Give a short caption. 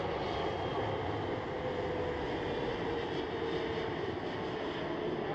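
Boeing 777-300ER's GE90 jet engines on landing approach: a loud, steady jet rush with a tone that slowly falls in pitch as the airliner comes in low to touch down.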